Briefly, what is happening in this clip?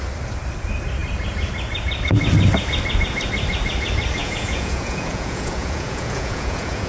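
Wooded campsite ambience.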